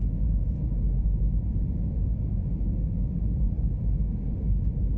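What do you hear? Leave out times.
Steady low rumble inside the cabin of an Airbus A320 on final approach: engine and airflow noise heard from a window seat over the wing.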